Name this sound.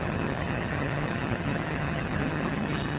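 train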